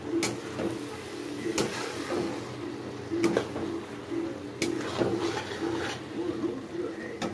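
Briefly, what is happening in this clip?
A spatula stirs and scrapes cabbage and potato curry in a kadai.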